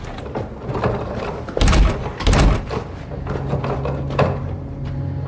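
A door being handled: latch clicks and knocks, the loudest about one and a half and two and a half seconds in, with a smaller knock later.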